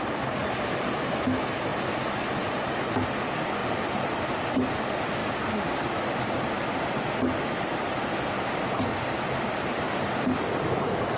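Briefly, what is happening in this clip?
Steady rush of a waterfall.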